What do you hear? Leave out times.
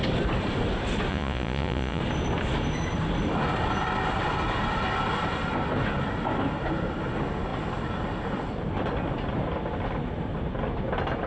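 Great Western Railway prairie tank steam locomotive drawing a short goods train past, growing louder as it approaches, with steam hissing and the wagons' wheels clicking and clanking over the rail joints as they roll by.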